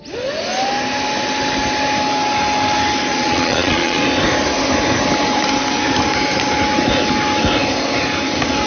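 Dreo cordless handheld vacuum with a brush nozzle switching on, its motor whine climbing within half a second to a steady high-pitched hum as it vacuums the inside of a fabric tote bag. It cuts off abruptly at the very end.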